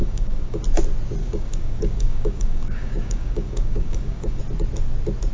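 Stylus tip tapping on a tablet's glass screen as short, quick pen strokes are drawn: a train of light, evenly spaced clicks, about three a second.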